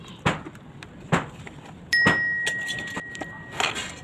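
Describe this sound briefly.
Scattered clicks and knocks of hands handling a clear plastic rotary-tool kit case and working its lid latches.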